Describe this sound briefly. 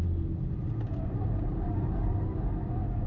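BMW M135i (F40) 2.0-litre turbocharged four-cylinder under hard driving, heard from inside the cabin over tyre and wind noise. The engine note rises and falls with throttle and gear changes.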